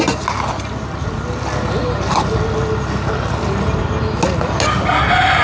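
Several sharp knocks: three in quick succession at the start, one in the middle and two more near the end. A rooster starts crowing near the end.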